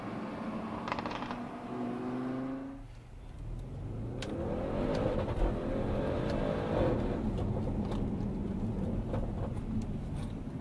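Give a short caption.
Audi RS6 C7 Performance's twin-turbo 4.0 V8 accelerating in several pulls, its engine note climbing in pitch and falling away between them.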